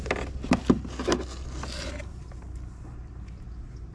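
Handling noise in a plastic kayak: a few sharp knocks and taps in the first second and a half, then a brief rustle, over a steady low rumble.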